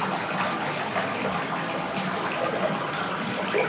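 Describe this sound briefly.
Water running from a tap into a filling bathtub: a steady rushing noise with small splashes and bubbling on top.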